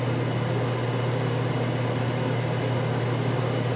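Steady low hum with a faint hiss: unchanging room tone, with no other sound.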